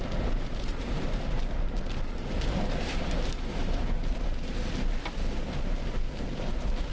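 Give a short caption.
Heavy rain hitting the car, heard from inside the cabin: a loud steady hiss of rain with many sharp drop hits on the body and glass.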